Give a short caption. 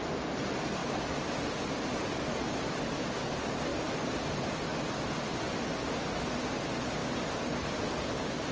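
Waterfall pouring down a rock face into a plunge pool: a steady, unbroken rush of falling water.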